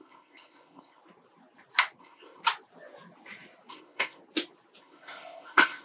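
Several short taps and soft knocks of a ball of bread dough being handled and set down on a wooden board, the loudest about one and a half seconds in and another near the end.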